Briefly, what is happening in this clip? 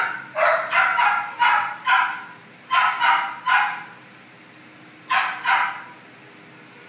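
A dog barking repeatedly, in runs of two to five barks with short pauses between.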